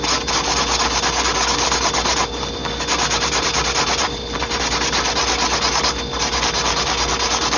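A felt-tip marker scribbling back and forth on a paper coffee filter: quick scratchy rubbing strokes, several a second, in runs broken by three short pauses.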